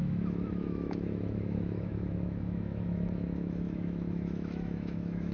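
Steady low hum of an engine running, even and unchanging, with a few faint clicks over it.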